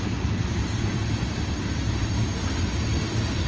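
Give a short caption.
A mixed freight train's cars rolling past at speed. There is a steady deep rumble with wheels clicking over the rail joints and a faint high wheel squeal now and then.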